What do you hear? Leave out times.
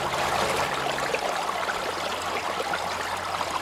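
Shallow water running steadily over a bed of white marble pebbles in a stone-lined channel, babbling and trickling.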